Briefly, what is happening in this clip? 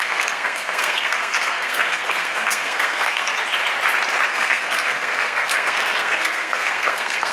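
Sustained applause from a large seated audience in a wood-panelled hall, steady throughout.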